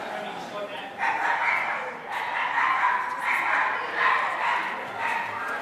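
A small dog barking repeatedly, about two short, yappy barks a second from a second or so in until near the end, over street chatter.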